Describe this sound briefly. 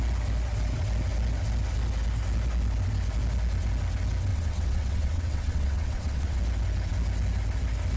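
Freshly built Chrysler 440 big-block V8 with a tunnel ram and two Edelbrock four-barrel carburettors idling steadily and loud, at around 730 to 800 rpm.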